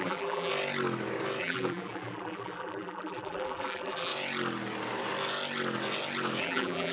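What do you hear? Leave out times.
Several Stadium Super Trucks' V8 race engines running at speed, their pitch repeatedly climbing and dropping as they rev through the gears and ease off for corners.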